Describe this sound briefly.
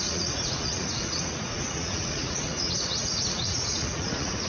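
Many short, high-pitched falling chirps repeating steadily, with faint scraping and crumbling of loose soil as bare hands dig around a ginseng root.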